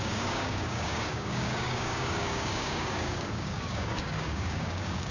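Several demolition derby cars' eight-cylinder engines running together loudly, their pitch rising and falling as they are revved.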